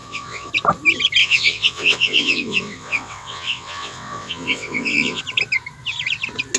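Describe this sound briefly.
Herati hen with her chicks: the chicks peep continuously in quick runs of short high chirps, while the hen clucks low now and then. Sharp taps come as the birds peck at feed on the floor.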